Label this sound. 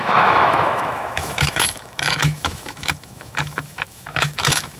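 rifle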